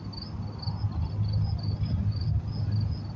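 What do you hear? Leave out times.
A cricket chirping steadily.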